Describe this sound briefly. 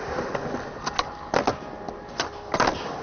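Skateboard hitting concrete: a run of sharp wooden clacks and slaps from the deck and wheels, some in quick pairs.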